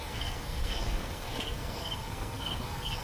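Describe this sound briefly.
Outdoor countryside ambience.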